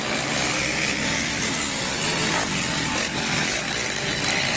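Several motocross bikes racing around a dirt track, their engines revving and blending into a steady, dense drone.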